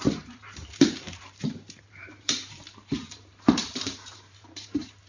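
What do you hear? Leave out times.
A German Shepherd playing tug-of-war with a plush toy: irregular scuffling and soft knocks of paws and body on a sofa.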